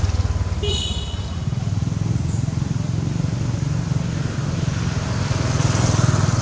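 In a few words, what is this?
motor vehicle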